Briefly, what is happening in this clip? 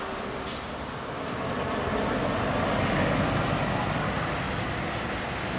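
High-deck tour coach driving past close by.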